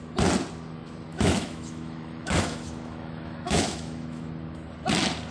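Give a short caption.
Boxing-gloved punches and shin kicks landing on Muay Thai kick pads held by a partner.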